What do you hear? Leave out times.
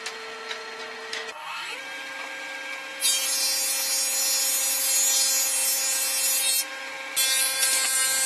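Combination jointer-thickness planer running with a steady motor hum.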